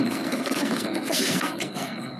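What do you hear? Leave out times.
A cat pawing at a plastic circular track toy with a cardboard scratch pad, making irregular clicks, taps and rattles.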